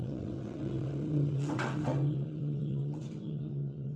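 Dishes and utensils clinking: two sharp knocks just before two seconds in and another about a second later, over a steady low hum.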